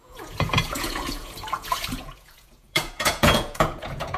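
Water splashing with irregular clinks and knocks; it dies down briefly about halfway through, then sharper knocks start again.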